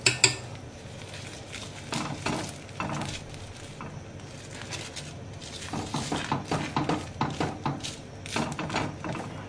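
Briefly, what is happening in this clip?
Steel spoon tapping and scraping on an iron tawa as toasted sandwiches are pressed and turned, in short clusters of clicks and scrapes with pauses between them.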